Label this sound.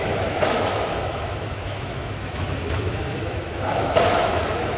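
squash ball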